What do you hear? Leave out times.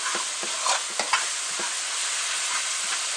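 Curry paste sizzling as it fries in a non-stick pan.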